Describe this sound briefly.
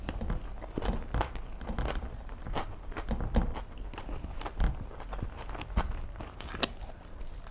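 A person biting and chewing food, a string of irregular crunches and clicks.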